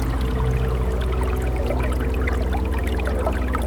德高里, Guanshan Township - Streams waterway
In the rice fields, Traffic Sound, The sound of water, Streams waterway, Very hot weather
Zoom H2n MS+ XY